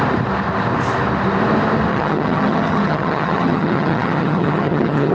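Truck engine running steadily: a low engine hum that wavers a little in pitch over a broad background noise.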